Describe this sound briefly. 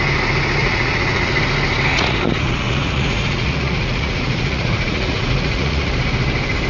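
Weichai WP6.220E50 six-cylinder diesel engine of a Yutong ZK6876H5Y coach running steadily with a low drone.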